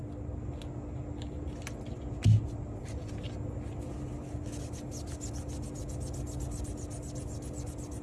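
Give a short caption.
Cloth rubbing on a small metal shaft from a cassette-deck transport, a faint scratchy wiping that comes and goes as old hardened grease is cleaned off.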